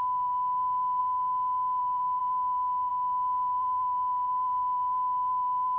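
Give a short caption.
Broadcast test-card tone: one steady, unbroken sine tone at a single pitch, with a few brief dips in level.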